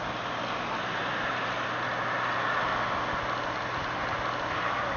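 Many boat engines running at a distance across the water, a steady drone with a low hum, swelling a little in the middle.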